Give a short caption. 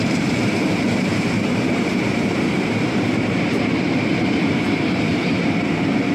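Automatic car wash running: hanging cloth curtains and water spray working over a car, a steady rushing wash noise with a faint steady high hum through it.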